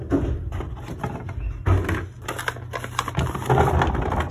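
Irregular clicking and rattling from hands handling a picture frame and the loose plastic pencil-top erasers inside it, busiest in the second half.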